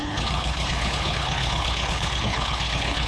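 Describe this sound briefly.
Young bulls mooing.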